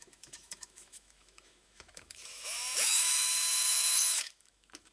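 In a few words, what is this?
cordless drill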